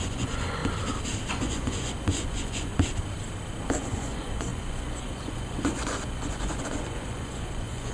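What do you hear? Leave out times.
Wooden pencil sketching on paper.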